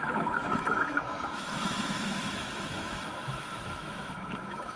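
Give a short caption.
Scuba regulator breathing heard underwater.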